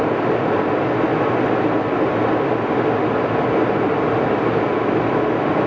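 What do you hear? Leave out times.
Jet airliner cabin noise at a window seat: a steady rush of engine and airflow with a constant hum underneath.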